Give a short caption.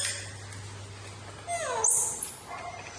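Young macaque monkeys giving short high-pitched squeaks and chirps at intervals.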